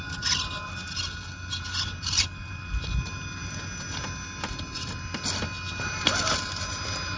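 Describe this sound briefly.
Brushless radio-controlled rock crawler (1.9 Wraith) clambering over loose slabs of rock: tyres and chassis scraping and knocking on stone, with a few sharper knocks, over a faint steady high whine.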